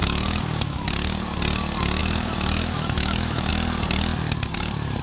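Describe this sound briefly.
Post-hole auger's small engine running under load as the spiral bit bores into the soil, its pitch wavering up and down, with scattered clicks.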